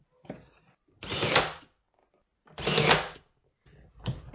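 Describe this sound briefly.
Electric brad nailer firing brads into the glued corner joints of a pine drawer box.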